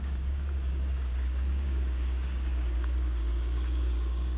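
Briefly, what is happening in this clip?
Heavy dump trucks hauling on a muddy mine road, their diesel engines giving a loud, steady low drone as they drive past.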